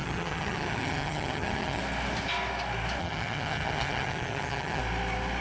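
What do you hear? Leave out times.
Gehl 5640 skid steer loader's diesel engine running steadily under load while it works an FFC Preparator landscape rake through the soil.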